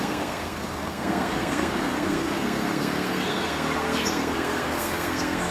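A few short, high bird chirps, one of them a quick rising call, over a steady low drone like a distant engine.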